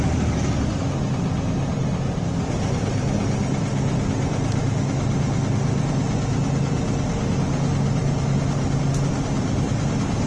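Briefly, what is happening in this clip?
Diesel engine of a MAN single-decker bus running steadily, heard from inside the passenger saloon.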